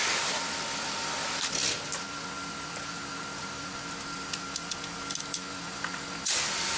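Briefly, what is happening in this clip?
Pressure washer engine running steadily.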